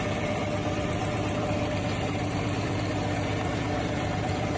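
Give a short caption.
Richpeace automatic sewing machine sewing a zigzag stitch, its needle going fast in an even, steady rhythm over a steady whine.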